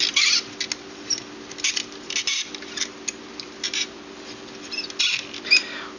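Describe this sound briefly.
Plastic Lego pieces clicking, scraping and rattling in short irregular bursts as the arms and gun of a Lego robot are handled and posed, over a steady low hum.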